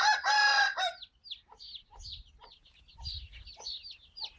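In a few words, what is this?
rooster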